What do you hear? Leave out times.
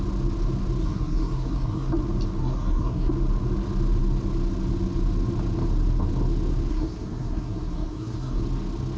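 Car engine running at low revs while the car crawls along slowly, heard from inside the cabin, with a few scattered light clicks and knocks.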